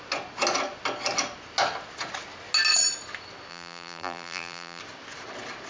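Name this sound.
wrench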